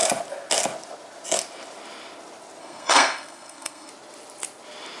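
Chef's knife chopping shallot on a wooden cutting board: a few sharp knocks in the first second and a half, then one louder knock of the knife on the board about three seconds in.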